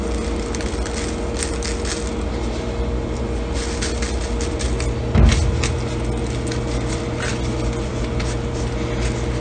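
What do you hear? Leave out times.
Pepper mill being twisted.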